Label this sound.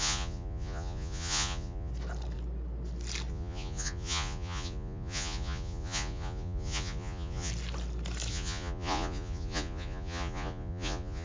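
slime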